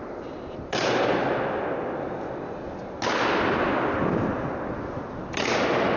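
Honour guard soldiers' boots stamping on a stone floor in a slow ceremonial march: three heavy steps about two seconds apart. Each step rings out in a long echo off the hall's stone walls.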